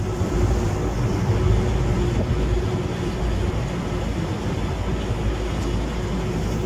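A boat's engine running steadily under way, with the rush of water from the hull and wake and wind on the microphone. The sound cuts in after a brief moment of silence at the very start.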